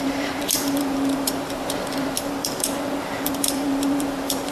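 Scattered light metal clicks and taps of a hand tool working on the vertical shaper's steel tool holder to loosen the keyseat cutter, the sharpest about a second in. A steady low hum runs underneath.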